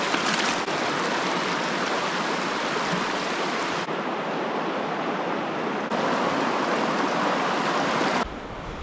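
Virgin River water flowing and rushing in a steady wash through the Narrows, heard close as it is waded. The sound shifts abruptly several times as the shots change.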